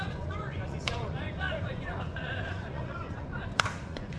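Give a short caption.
Softball players' distant shouts and chatter across the field over a steady low rumble.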